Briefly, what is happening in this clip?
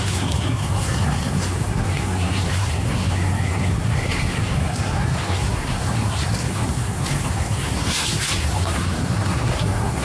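A cast net being hauled back through the water by its hand line and lifted out, with water trickling and pouring off the mesh and a few small splashes, over a steady low hum.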